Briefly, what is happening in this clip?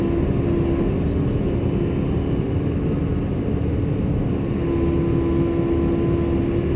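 Kobelco excavator running steadily at close range as its bucket digs soil, a low engine hum with a tone that comes and goes as the arm works.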